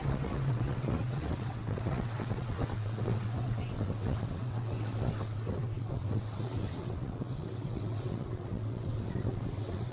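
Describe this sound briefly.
A rigid inflatable boat's motor running steadily, with wind buffeting the microphone and water rushing past the hull.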